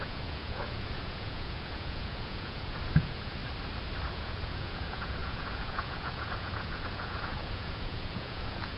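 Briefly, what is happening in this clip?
A steady low background hiss with a few faint clicks and light scratching from a lug nut being threaded by hand onto a backhoe wheel stud.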